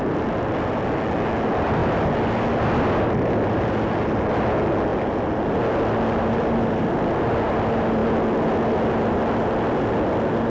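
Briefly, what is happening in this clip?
The OS 40 glow engine of an RC Duraplane running in flight, heard loud and harsh through the onboard mini camera's microphone together with wind rush. Its pitch shifts up and down a few times with the throttle.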